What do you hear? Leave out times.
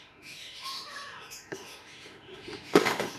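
Scratchy rustling and small clicks of light plastic containers being handled and tipped.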